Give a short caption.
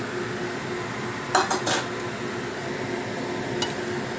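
Vegetables and fish pieces sizzling in a nonstick wok while a spatula stirs and scrapes them.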